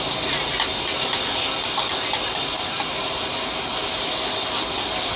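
Hot oil sizzling and bubbling hard in a wok, a steady hiss. A quick run of sharp metal clicks from the steel ladle stirring against the wok comes between about a half and two and a half seconds in.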